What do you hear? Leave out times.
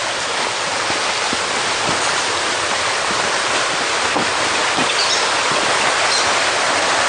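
Steady rush of a stream's running water.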